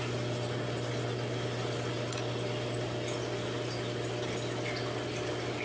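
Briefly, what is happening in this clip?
Reef aquarium's water pump running with a steady hum, over the even sound of circulating water, with a few faint ticks.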